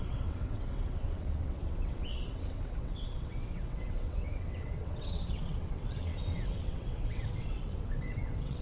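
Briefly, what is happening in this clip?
Outdoor ambience of birds chirping: many short, scattered calls, high-pitched, over a steady low rumble.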